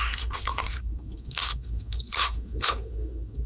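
Sticky slime crackling as it is pulled away from a silicone mold and worked over a dish: a soft crackly rustle at first, then three sharp, wet crackling pops in the second half.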